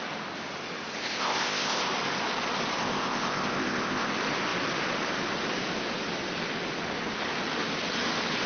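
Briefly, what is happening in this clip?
Heavy surf on a shore at high swell.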